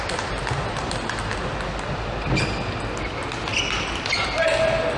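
Light, sharp clicks of a celluloid table tennis ball bouncing and being gathered between points, with a few short squeaks of shoes on the court floor about halfway through, over the low murmur of an arena.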